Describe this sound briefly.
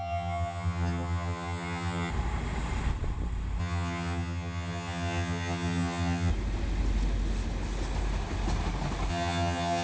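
Freight train passing close by behind a CRRC CDD6A1 diesel-electric locomotive.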